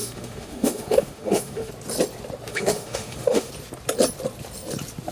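Ride-on toy horse's stride mechanism and wheeled hooves clunking over concrete as the rider bounces it forward: short knocks coming unevenly, roughly two a second.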